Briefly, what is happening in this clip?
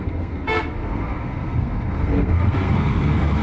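Steady low rumble of a vehicle driving along, with two short vehicle-horn toots.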